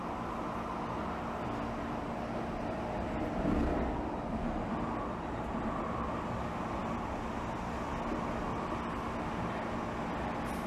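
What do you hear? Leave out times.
MTR M-train electric multiple unit heard from inside the car while running.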